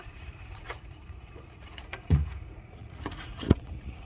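Handling noise of a phone camera lying on a wooden deck and being picked up: faint rustling, a low thump a little past halfway, then a couple of sharp knocks near the end.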